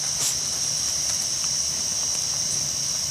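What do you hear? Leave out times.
Night insects, crickets, singing in a steady, unbroken high-pitched chorus.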